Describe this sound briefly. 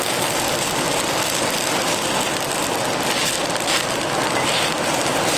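Steady rushing of a river flowing past, with a few faint clicks over it.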